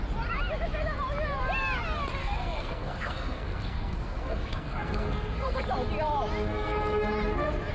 Ketagalan Boulevard, Taipei - Walking in the square